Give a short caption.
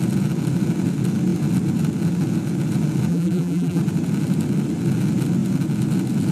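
Steady drone of a Boeing 777-200's GE90 jet engines and rushing airflow heard inside the passenger cabin in flight: a constant low rumble with a fainter hiss above it, unchanging throughout.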